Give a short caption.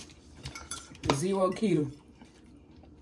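Metal fork clinking and scraping against a plate as noodles are scooped up.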